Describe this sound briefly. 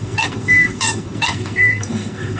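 Microwave oven running with a low hum after its heat button is pressed.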